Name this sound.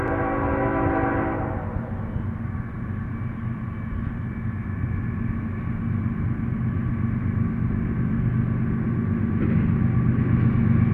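freight train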